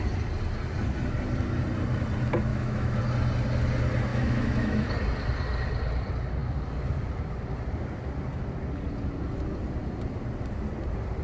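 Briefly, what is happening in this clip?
Motor yacht's engines running underway, a steady low drone.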